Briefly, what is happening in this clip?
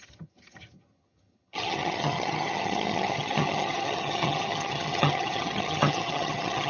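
Wire potato masher squashing cooked potatoes in a bowl: scattered soft squelches, scrapes and clicks.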